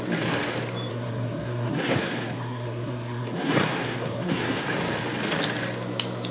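Industrial straight-stitch sewing machine stitching through felt in short runs, stopping and starting every second or two, over a steady hum. Two sharp clicks come near the end.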